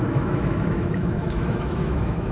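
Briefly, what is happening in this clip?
Small fishing boat under way at speed on open sea: wind buffeting the microphone and water rushing past the hull.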